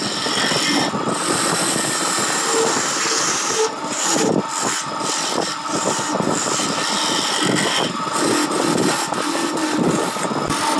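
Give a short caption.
Wood lathe spinning a vase-shaped wooden blank while a hand-held turning tool cuts and scrapes it: a continuous rough scraping hiss, broken by several brief gaps as the tool is eased off.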